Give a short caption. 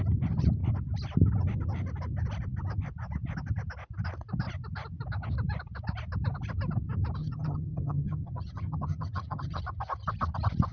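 Chukar partridge calling.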